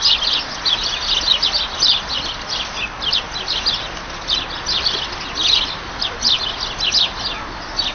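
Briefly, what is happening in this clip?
Many small songbirds chirping continuously in a quick, overlapping chatter, heard faintly over low outdoor background noise.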